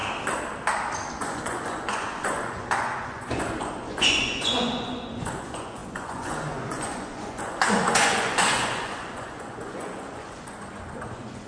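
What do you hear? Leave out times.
Table tennis rally.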